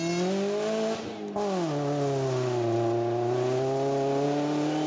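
Rally car engine accelerating hard, its note climbing. About a second in, a short break and a drop in pitch for an upshift. It then holds a steady note.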